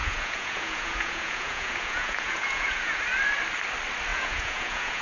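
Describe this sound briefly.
Steady rain falling on the leaves, ground and roofs, an even hiss with scattered drips.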